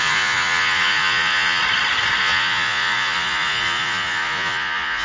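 Model diesel locomotives running slowly while pulling a train of ore cars, a steady, even running sound with no breaks.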